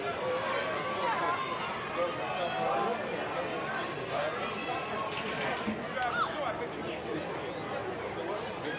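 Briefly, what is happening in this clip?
Spectators at a track meet chattering: a steady babble of many overlapping voices, with no single voice clear enough to make out words.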